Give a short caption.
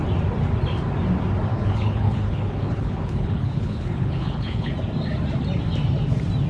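Chickens clucking on and off over a steady low hum.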